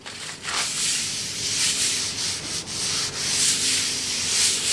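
Dry paper towel rubbed back and forth over a rock maple butcher-block cutting board, a dry scratchy wiping in several strokes.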